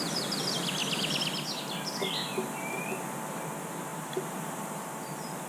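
A small songbird singing: a fast run of high, quickly repeated notes for about two seconds, ending in a short flourish, over steady outdoor background noise.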